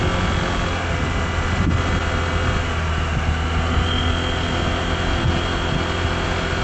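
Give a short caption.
Honda ADV160 scooter's single-cylinder engine running at a steady pitch while riding, over road and wind noise.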